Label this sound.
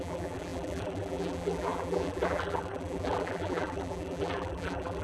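room tone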